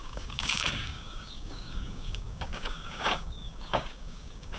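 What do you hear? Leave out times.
Spade digging into dry, gravelly earth.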